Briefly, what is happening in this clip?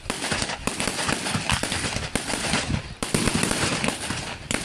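Aerial fireworks display: a dense, continuous barrage of bursting shells and crackles.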